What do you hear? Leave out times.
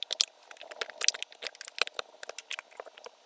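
Stiff plastic blister packaging crackling and popping as it is pried and twisted open by hand.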